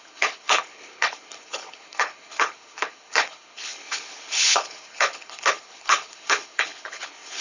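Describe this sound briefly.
Knife cutting a baked casserole into portions in a metal baking tin.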